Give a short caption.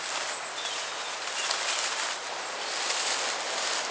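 Dry straw thatch rustling and crackling as it is handled and knelt on.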